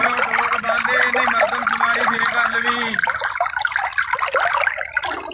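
Irrigation water rushing and gurgling as it floods across a field between crop rows. Under it a steady low hum holds for about three seconds, stops about halfway through, and comes back near the end.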